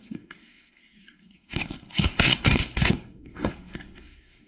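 Oracle cards being handled and laid on a cloth-covered table: a quick run of sharp card snaps and flicks about two seconds in, then a few lighter taps as cards are set down.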